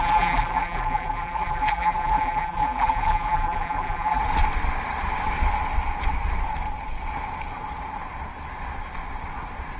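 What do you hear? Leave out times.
Mountain bike riding down a dirt singletrack: wind on the microphone and a steady whir that swells and fades.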